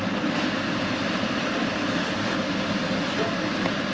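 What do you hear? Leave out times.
Kitchen extractor fan running, a steady, even rush of air that is a bit noisy.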